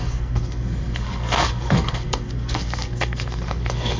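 Wrapped trading card packs being handled and lifted out of a cardboard hobby box: light rustling and crinkling with small scattered clicks.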